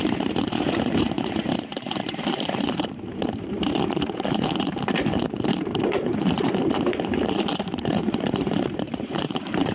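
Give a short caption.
Mountain bike ridden over a rough dirt singletrack, heard from a bike-mounted camera: a constant rough rumble from the tyres and frame, broken by dense irregular rattles and knocks over the bumps.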